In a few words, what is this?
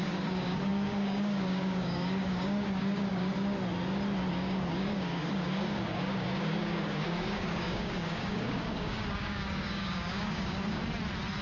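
drone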